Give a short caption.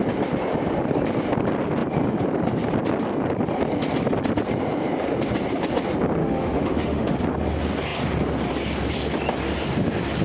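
A deadhead set of stainless-steel Shoreliner coaches passing at speed a few feet away: a loud, steady rush of wheels on rail and wind, with clickety-clack.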